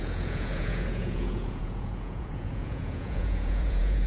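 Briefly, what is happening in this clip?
Road traffic passing: engine rumble and tyre noise from heavy vehicles going by, swelling and fading as each passes.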